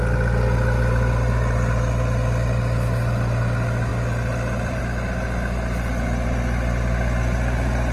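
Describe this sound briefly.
Diesel engines of a JCB 3DX backhoe loader and a Tata tipper truck running, the backhoe's engine changing speed in steps as it works its front loader bucket.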